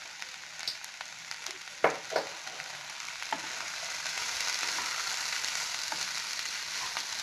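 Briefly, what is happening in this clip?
Chopped cluster beans sizzling in oil in a nonstick pan while a wooden spatula stirs them.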